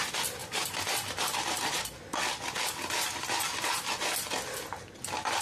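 Peeled cucumber grated by hand on a round, medium-hole stainless steel grater set in a steel plate: quick rasping strokes, about four to five a second, with short breaks about two seconds in and near five seconds.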